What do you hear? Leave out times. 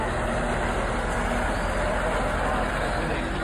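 A Scania truck pulling a trailer drives slowly past at close range.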